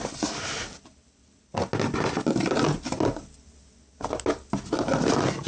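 Fingers scratching and picking at a torn paper surface close to the microphone. The scraping and tearing comes in rough bursts, with a short silent break about half a second in.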